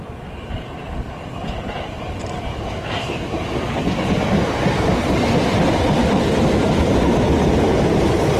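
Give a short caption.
First Capital Connect Class 319 electric multiple unit running through the station on the near track.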